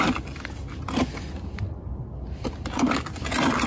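Handling noise from a bulky plastic jump-starter unit being turned around on gravel: four short crunching knocks and scrapes, one right at the start, one about a second in and two close together near the end.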